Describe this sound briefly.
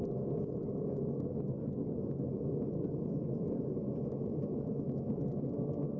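Subaru rally car at speed on a gravel stage, heard from inside the cabin: a loud, steady rumble of engine and tyres on gravel, with frequent ticks of loose stones.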